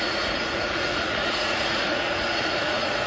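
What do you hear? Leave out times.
Boeing 767 jet engines on landing approach and touchdown.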